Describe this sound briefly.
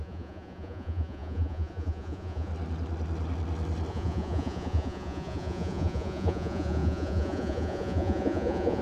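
Diesel passenger train led by EMD E-unit locomotives passing by.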